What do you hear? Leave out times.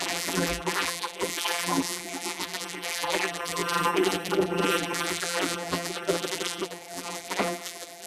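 Cardboard box being unpacked: the box, its flaps and plastic-wrapped cardstock sheets rustling and crinkling as they are handled, with a few small knocks on the table.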